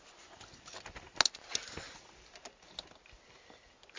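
Light scattered clicks and rattles of a car key being picked up and put into the ignition lock, the sharpest click about one and a half seconds in and a few more near the end.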